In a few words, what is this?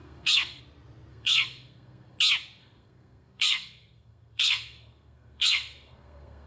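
shrike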